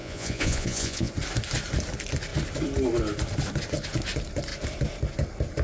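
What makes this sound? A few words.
scraping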